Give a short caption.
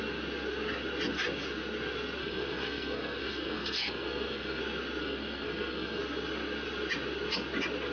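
A few sharp metal clicks and taps from pliers and a clip being worked behind the boiler's recirculation pump, over a steady background hum.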